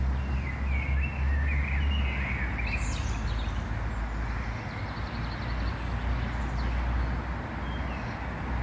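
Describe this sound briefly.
Outdoor ambience.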